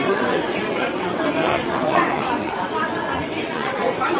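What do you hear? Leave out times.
Indistinct chatter of many voices talking at once in a busy shop.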